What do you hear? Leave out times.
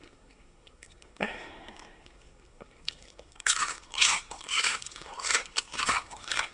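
Close-miked biting and chewing of crunchy fried food.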